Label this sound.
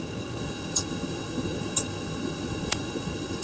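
computer mouse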